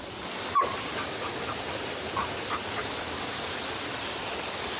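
Steady rushing of a small waterfall, with a dog's short sharp yip about a second in and a few fainter yips over the next two seconds.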